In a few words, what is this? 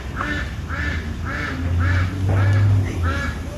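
bird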